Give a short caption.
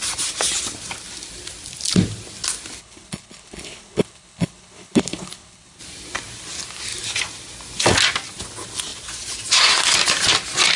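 Pages of an old paper book being turned and handled by hand: scattered paper rustling and crinkling, with a few sharp knocks.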